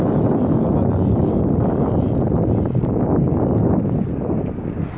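Steady wind noise on the microphone over the wash of the sea around a boat.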